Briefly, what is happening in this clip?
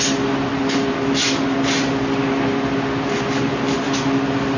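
MIG welder tacking square steel tubing in a series of short crackling bursts over a steady electrical hum.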